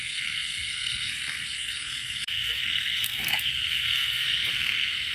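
Night chorus of frogs and insects calling steadily from wet fields, a dense high-pitched drone with a pulsing layer above it. The chorus shifts abruptly a little under halfway through.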